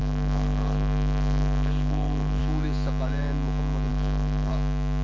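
Loud, steady electrical mains hum: a buzz with many evenly spaced overtones running unchanged, with a voice faint beneath it.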